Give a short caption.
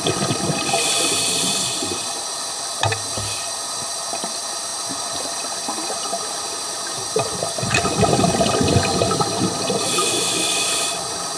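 Scuba breathing heard underwater through a camera housing.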